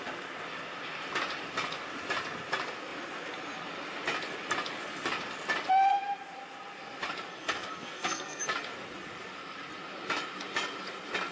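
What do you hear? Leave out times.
Steam locomotive and its coaches passing close by.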